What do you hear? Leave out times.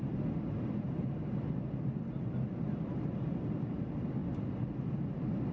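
Steady cabin noise of a Boeing 737-800 in flight: an even, low rumble of the engines and air rushing past the fuselage.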